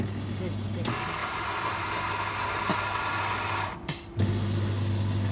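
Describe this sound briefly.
A bean-to-cup coffee machine making a coffee. It gives several short high beeps.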